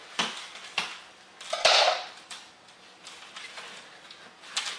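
Solid wooden cat-tree planks being unpacked and handled: a handful of sharp clacks and scraping rustles, the loudest about two seconds in.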